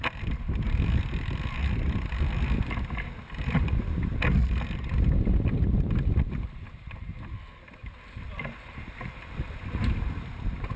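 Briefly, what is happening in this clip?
Wind buffeting the microphone over water rushing along the hull of a sailing yacht under way, the rumble surging and easing in gusts.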